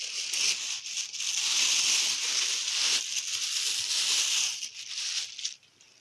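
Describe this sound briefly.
Plastic mailing bags crinkling and rustling in bouts with short pauses as they are opened and a plush toy is pulled out.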